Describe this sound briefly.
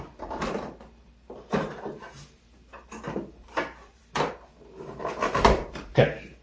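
Hard plastic parts of a Roomba self-emptying base knocking and clicking as a component is pressed and adjusted to sit flush in its housing: a series of short, irregular knocks.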